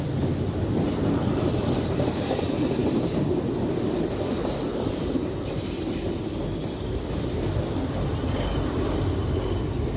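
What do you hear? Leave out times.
Heritage diesel railcar train led by X 3890, an X 3800 'Picasso' railcar, running past.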